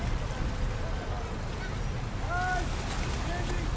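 Waterfront ambience: a steady low rumble of wind on the microphone and river water against the pier, with snatches of passers-by's voices.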